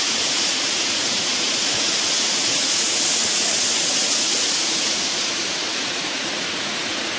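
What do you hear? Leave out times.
Waterfall pouring and splashing down a steep rock face.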